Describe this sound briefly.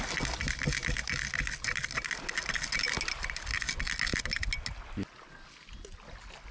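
Knife blade stirring a mustard and olive-oil sauce in a small ceramic bowl, with quick scraping and clicking of metal on ceramic.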